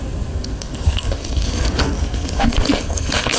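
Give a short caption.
Close-miked eating: a person bites and chews spicy sauced meat, with irregular sharp crunches and wet mouth sounds.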